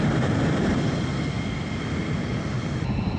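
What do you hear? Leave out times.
Jet engines of a taxiing F-117 Nighthawk, its twin General Electric F404 turbofans, running with a steady rumble and a faint high whine.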